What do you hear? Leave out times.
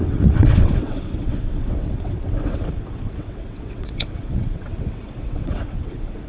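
Wind buffeting the camera microphone.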